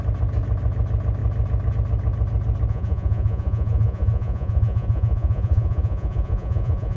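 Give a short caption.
Beko AquaTech front-loading washing machine running with a heavy hoodie inside: a steady low rumble that throbs rhythmically with the turning drum.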